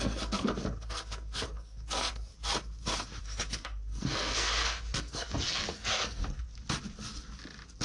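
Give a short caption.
Oil filter housing cover with a new cartridge filter being pushed into the housing and screwed in by hand: irregular clicking, knocking and scraping of the cover and filter against the housing.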